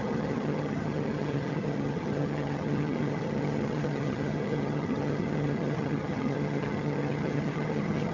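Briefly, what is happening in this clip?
A steady, loud low rumble that does not change.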